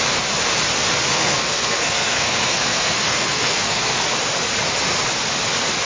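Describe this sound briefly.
Plodda Falls waterfall pouring: a loud, steady, unbroken rush of falling water.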